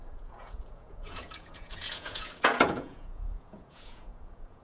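Metal engine parts clinking and scraping as the cylinder head comes off an LS1 V8 block, with one louder ringing metal clank a little under three seconds in.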